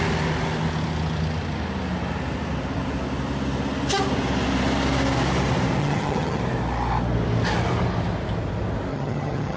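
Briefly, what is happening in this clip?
Buses and motorcycles driving past close by: a steady low engine hum.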